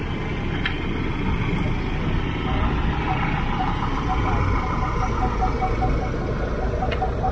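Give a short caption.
Ford Ranger Raptor pickup's engine running low and steady while it reverses toward a caravan hitch.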